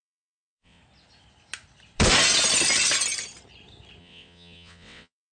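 A cast-iron gas burner being lit: a click about one and a half seconds in, then a loud rush as the gas catches for about a second and a half, dying down to a faint hiss.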